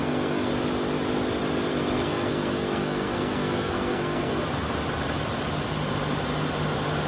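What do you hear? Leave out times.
Machinery running.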